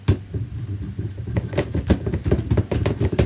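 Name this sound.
clicks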